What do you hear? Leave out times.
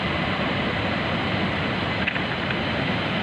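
A mountain stream's waterfall and rapids rushing steadily at close range.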